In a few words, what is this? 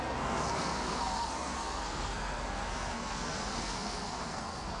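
road traffic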